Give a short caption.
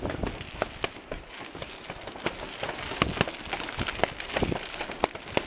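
Many fireworks going off at once: sharp cracks and pops in quick, irregular succession over a crackling hiss.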